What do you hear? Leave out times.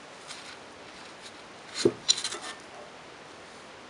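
Rusty, jammed vintage steel shears being worked open by hand: scattered small scraping clicks of the rusted blades and pivot.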